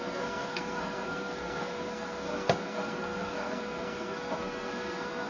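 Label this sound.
hum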